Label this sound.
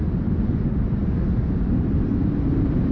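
rumble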